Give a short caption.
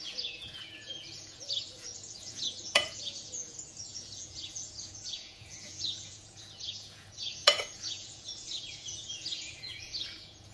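A wooden spoon stirs grated beetroot and carrot salad in a ceramic bowl, giving scattered sharp clicks where it knocks the bowl. Many small birds chirp constantly behind it.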